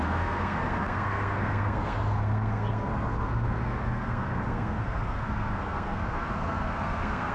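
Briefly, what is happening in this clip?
Box truck running, a steady engine and road noise with a low hum.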